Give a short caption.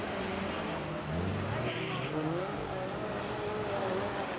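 Car cross race cars' engines running hard on a dirt track, their pitch rising and falling as they rev through the bend.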